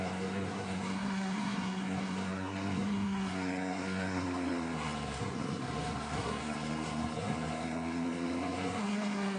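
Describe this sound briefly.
Heavy diesel engines working hard under load as a Wagner tractor with a Detroit Diesel pulls a scraper, helped by a push from a D-5 Caterpillar dozer.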